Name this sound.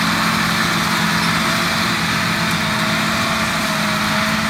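tractor engine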